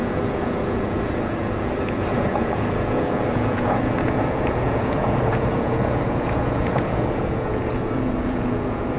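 Steady engine hum and road rumble heard from inside a tour coach as it drives slowly along a town street.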